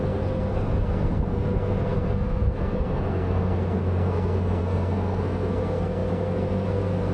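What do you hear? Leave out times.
Daimler Ferret Scout Car's Rolls-Royce B60 straight-six petrol engine running steadily under load as the armoured car drives along.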